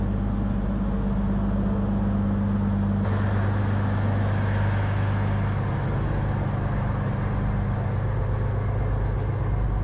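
Steady low hum of a standing intercity train's engines, with a brighter hiss joining about three seconds in.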